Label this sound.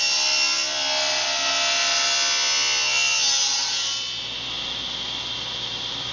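table saw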